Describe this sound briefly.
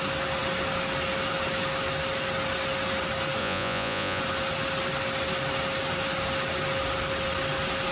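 Vacuum running steadily with a constant motor whine, its hose set into the entrance of an underground yellow jacket nest to suck up the wasps.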